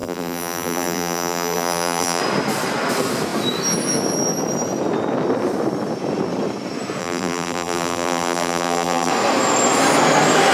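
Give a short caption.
Hong Kong double-decker electric tram running along its street track, heard from on board: a steady rumble and rattle of the car on the rails, with thin high wheel squeals now and then.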